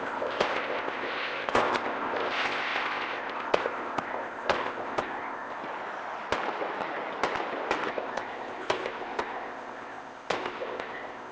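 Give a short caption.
Aerial fireworks going off.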